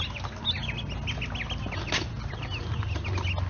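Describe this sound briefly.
Ducklings and young chicks peeping in quick, continuous runs of short high calls, with a few sharp ticks now and then over a low steady rumble.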